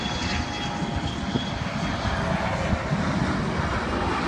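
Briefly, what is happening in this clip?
Jet airliner taking off, its engines at takeoff thrust: a steady distant rumble.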